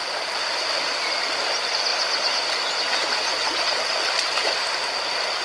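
Shallow river rapids rushing steadily over rocks, with one short sharp click about four and a half seconds in.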